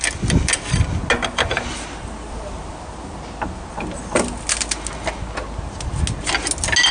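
Metal clinks and knocks as a steel axle stand is set under a raised axle and a trolley jack is let down from it, with a denser clatter near the end.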